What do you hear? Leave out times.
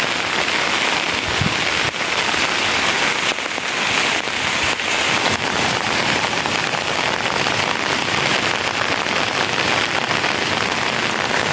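Steady rain falling: an even hiss of raindrops pattering on surfaces.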